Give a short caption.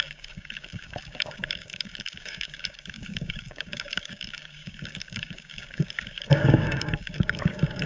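Muffled water noise picked up by a camera underwater: irregular gurgling and sloshing, with scattered clicks and knocks from hands handling the speared fish and stringer.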